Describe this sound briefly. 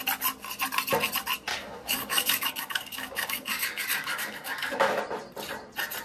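Screwdriver tip scraping flaking paint and rust off an old bicycle pump's rusty barrel.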